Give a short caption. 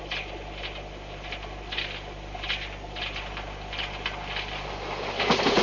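Electric Underground train passing at track level: wheels click over the rail joints in a quickening rhythm as it comes close.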